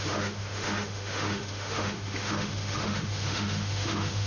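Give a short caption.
Hoover WDYN 11746 PG8 washer-dryer spinning with an empty drum: the inverter motor drives the drum pulley through the belt, giving a steady hum under a regular pulsing rhythm. The inverter motor runs quietly.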